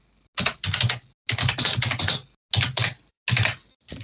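Typing on a computer keyboard, heard over a video call: several short runs of quick keystrokes separated by brief silent gaps.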